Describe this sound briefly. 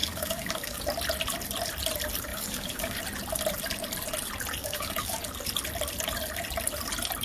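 Steady trickling and bubbling of aquarium water circulating through the tank, with a steady hum underneath.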